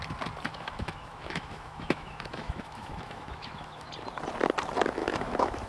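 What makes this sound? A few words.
horse hooves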